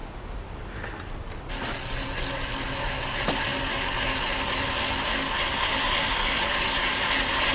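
A fishing reel's ratchet buzzing steadily, starting about two seconds in, as a hooked salmon pulls line off it.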